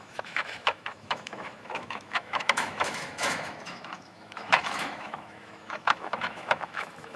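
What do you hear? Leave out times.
Golden retrievers moving about in a wire dog kennel: a run of irregular clicks, knocks and rattles with some scuffing.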